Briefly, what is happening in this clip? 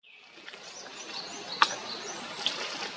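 Japanese thrush singing in woodland among other birds' calls.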